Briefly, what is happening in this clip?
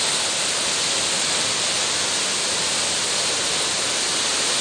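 Tall jungle waterfall pouring into its rocky pool, a loud, steady rush of falling water with no let-up.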